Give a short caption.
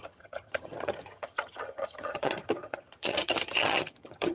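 Metal clinks and rattles of a socket and spanner on the handbrake bracket nuts.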